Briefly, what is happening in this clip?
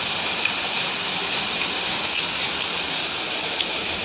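Eating sounds from a person eating porota and chicken curry by hand: about eight short, sharp clicks and smacks at irregular intervals from fingers working the bread and from chewing, two of them louder, over a steady hiss.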